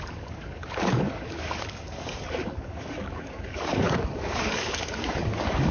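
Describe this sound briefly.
Small waves of a calm sea lapping and splashing in shallow water over stones.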